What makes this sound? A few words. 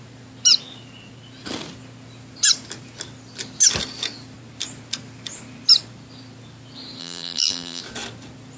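finch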